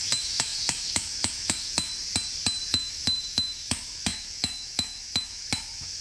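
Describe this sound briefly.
A hammer driving a tent peg into the ground.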